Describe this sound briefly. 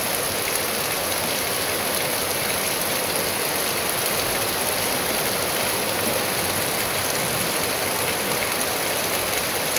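Steady rain falling, an even hiss that holds level throughout with no thunder.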